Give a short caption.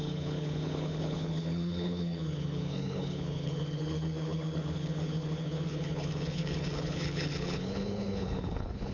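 X525 quadcopter's four 1000 kV brushless outrunner motors spinning 10x4.5 props in flight.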